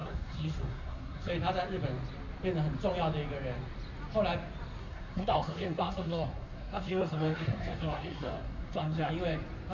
Chiang Kai-shek Memorial Hall, Taipei - Band performances
against nuclear power, Band performances, Sony PCM D50 + Soundman OKM II
中正區 (Zhongzheng), 台北市 (Taipei City), 中華民國, 14 June 2013